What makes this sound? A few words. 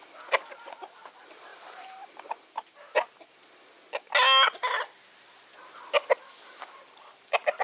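poultry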